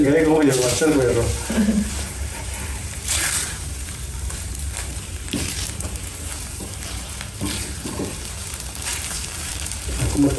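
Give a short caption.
A thick dough-like mixture frying quietly in a nonstick pan, stirred and scraped with a silicone spatula. Voices are heard at times, and they are the loudest moments.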